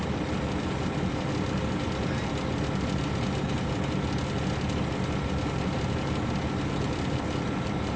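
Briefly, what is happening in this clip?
The Caterpillar C13 ACERT diesel engine of an MCI D4500CL coach, heard from inside the passenger cabin, running with a steady drone. A few faint clicks or rattles come through.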